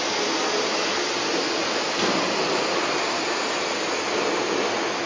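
Steady rushing background noise with no clear pitch or rhythm, with a faint click about two seconds in.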